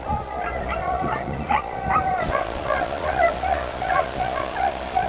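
A pack of hunting hounds baying and yelping on the trail of a wild boar: many short, high, repeated calls, several a second, with a few longer drawn-out bays.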